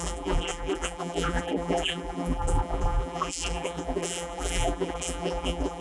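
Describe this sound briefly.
A person chewing and biting food close to the microphone: irregular crunches, clicks and wet mouth smacks.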